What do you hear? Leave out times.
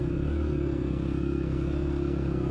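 Off-road motorcycle engine running at fairly steady revs while riding a trail, with small rises and falls in pitch.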